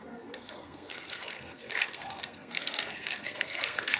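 Crunchy chips being chewed close to the microphone: dense crackling crunches that grow louder a little under three seconds in.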